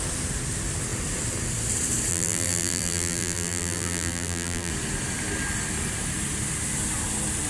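Steady hiss of water splashing from a small fountain jet into its pool, over a low rumble of street traffic.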